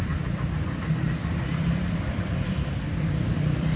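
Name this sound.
engine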